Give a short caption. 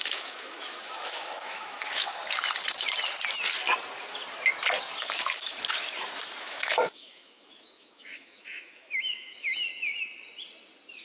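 Water dripping and splashing as soaked ash gourd pieces are squeezed by hand to press out the lime water and dropped into a steel bowl of water, with small sharp splashes and clicks.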